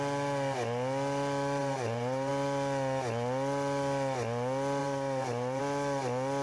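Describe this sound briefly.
New West 070 two-stroke chainsaw ripping lengthwise through a log under load.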